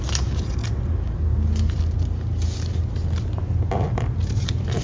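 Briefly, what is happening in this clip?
Red foil origami paper being folded and creased by hand: faint, scattered crinkles and crackles.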